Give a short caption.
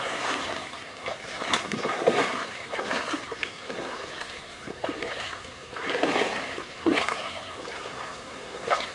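A person wading through a shallow muddy stream: irregular sloshing and splashing of water with each stride, with a few sharper splashes along the way.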